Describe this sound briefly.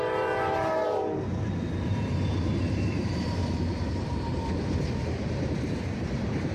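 Freight train horns from Norfolk Southern diesel locomotives.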